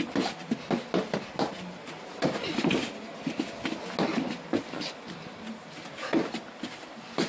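Punches and kicks landing on a padded kick shield: about a dozen sharp slaps in irregular combos, with a quick flurry of strikes near the end.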